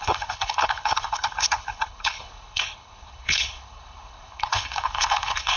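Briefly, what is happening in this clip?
A hand screwdriver driving small screws into a laptop's plastic bottom case.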